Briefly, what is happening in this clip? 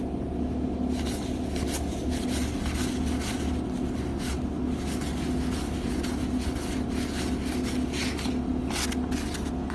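1991 Donruss baseball cards being thumbed through one at a time by hand: faint slides and flicks of card against card.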